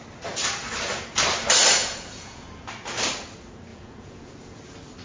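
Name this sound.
sliding door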